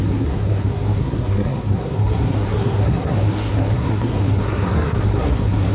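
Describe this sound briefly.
Diesel engine of a stationary passenger train idling, a steady low rumble.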